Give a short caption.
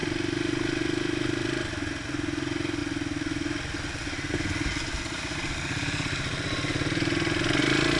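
Enduro motorcycle engine running while riding.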